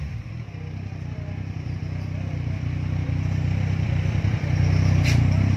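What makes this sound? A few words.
motorcycle exhaust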